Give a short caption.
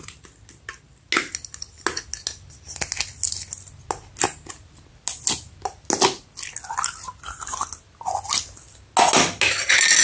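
Slime and its thin plastic tub being handled: scattered clicks and crackles of the tub being squeezed and opened, and the sticky crackle of slime being pulled and pressed.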